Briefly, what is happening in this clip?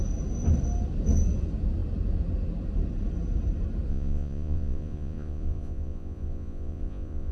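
A former Seibu Red Arrow electric train car running on rails with a steady low rumble.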